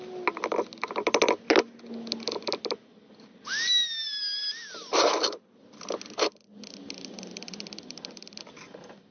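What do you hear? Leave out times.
Hands scraping, tearing and pulling cardboard and crumbly debris out of the inside of a small homemade furnace, with irregular crunching, scratching and scattered sharp knocks.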